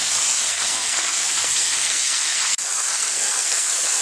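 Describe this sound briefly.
Steady, loud hiss of sled runners sliding over snow while two dogs pull.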